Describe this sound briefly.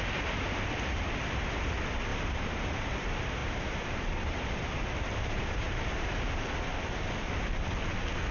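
Heavy typhoon rain pouring down as a loud, steady rushing hiss, with wind rumbling on the microphone.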